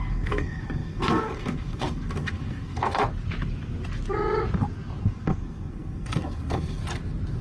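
Hard plastic seedling trays and their clear domes being handled, with sharp clicks and knocks as the lids come off and the trays are set down. A bird calls twice in the background, once held about a second near the start and once briefly about halfway.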